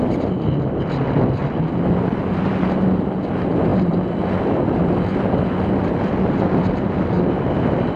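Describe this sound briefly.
RC airplane's motor and propeller droning in flight, heard from on board.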